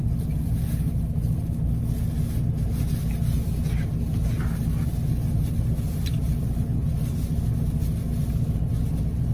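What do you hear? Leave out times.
Steady low rumble of a car's idling engine heard inside the cabin, with a few faint clicks from eating and handling food with plastic gloves.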